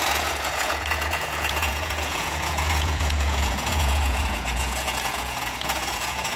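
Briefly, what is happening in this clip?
Double E Mercedes-Benz 1:26 RC truck driving over concrete paving stones: its small brushed electric motor running and its wheels rolling, with a few light clicks.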